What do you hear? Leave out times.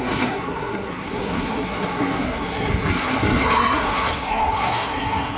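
A diesel-electric locomotive hauling passenger coaches passes close by.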